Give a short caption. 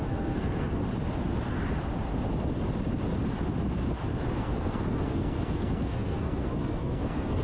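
Steady road and wind noise from a car driving at speed on asphalt, with a few brief swells as oncoming cars pass.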